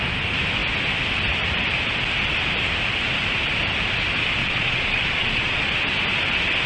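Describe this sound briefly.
Heavy rain from a thunderstorm falling steadily on the forest, an even hiss.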